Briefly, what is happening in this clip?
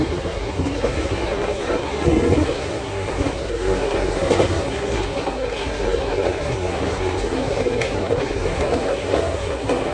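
Appenzeller Bahnen rack train running, heard from a window of the moving car. The motor and gear drive hum steadily.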